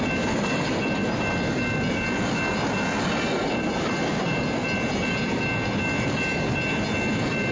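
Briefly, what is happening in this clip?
Intermodal freight train's container well cars rolling past at close range.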